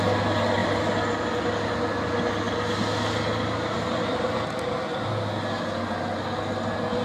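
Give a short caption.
DB class 362 diesel shunting locomotive running under load as it hauls a double-deck coach, a steady engine hum that slowly fades as the train moves away.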